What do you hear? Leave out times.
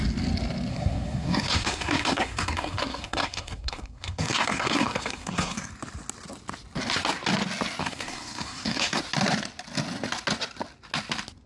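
Skateboard rolling on asphalt, with repeated sharp clacks of the wooden deck slapping and landing on the pavement as flip tricks are tried.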